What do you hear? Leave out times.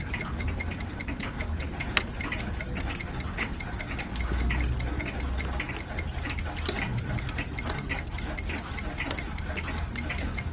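Mechanical clocks ticking quietly, with scattered sharper clicks over a low steady hum.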